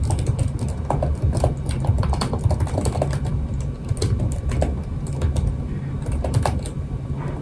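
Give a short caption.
Fingers typing on a laptop keyboard: a quick, irregular run of soft key clicks over a low steady room hum.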